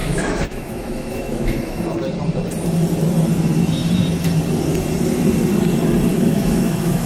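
A steady low mechanical hum, growing louder about two and a half seconds in, with a faint murmur of voices underneath.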